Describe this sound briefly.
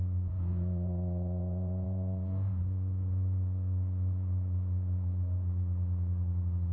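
Acura RSX's K20A3 four-cylinder heard at the tip of an HKS Hi Power exhaust with a test pipe in place of the catalytic converter, while driving.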